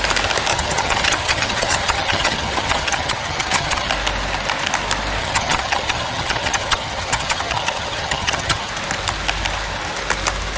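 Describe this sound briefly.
HO scale model train, an ED79-hauled Twilight Express, running past on KATO Unitrack.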